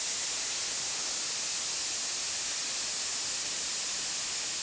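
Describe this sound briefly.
Steady, even hiss of steam escaping from the LMS 4F steam locomotive No. 44422, unbroken and unchanging in level.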